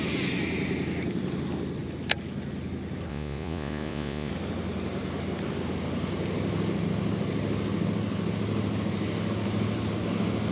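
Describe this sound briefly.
Steady motor drone on a lake, slowly growing louder, with wind on the microphone and water noise.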